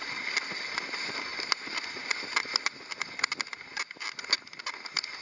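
Mushing rig gliding over a packed snow trail behind a two-dog team: a steady hiss of travel over the snow, broken by many irregular clicks and knocks.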